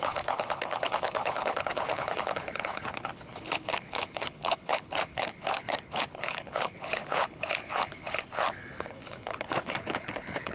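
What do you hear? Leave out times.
Plastic pencil box being shaken and tapped, its contents rattling.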